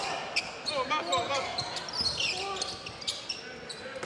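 Live basketball game sounds on a hardwood court: the ball bouncing in short sharp knocks, brief high sneaker squeaks, and players' and crowd voices over a steady murmur.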